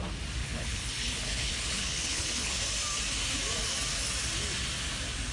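Steam locomotive SJ 1916 blowing steam from its cylinder drain cocks: a loud hiss that starts suddenly, swells over about two seconds, and eases off near the end.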